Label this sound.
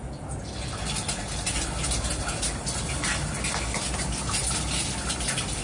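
frying oil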